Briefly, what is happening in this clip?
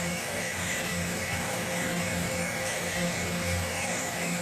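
Pressure washer running and spraying water onto a rooftop package AC unit during a maintenance wash, a steady motor hum under the hiss of the spray.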